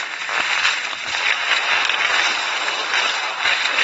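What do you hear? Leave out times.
Cross-country skis swishing along groomed classic tracks.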